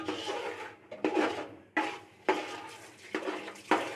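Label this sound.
spatula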